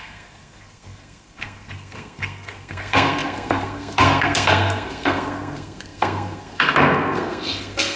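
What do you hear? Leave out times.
Metal Murphy-bed pivot plate being worked with a screwdriver on a wooden workbench.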